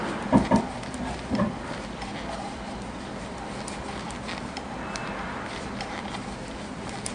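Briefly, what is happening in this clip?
Metal knitting needles clicking faintly against each other, with the yarn rubbing, as stitches are worked in single rib.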